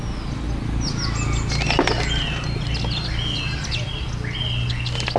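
Small birds chirping and calling on and off, with two sharp knocks, one about one and a half seconds in and one near the end.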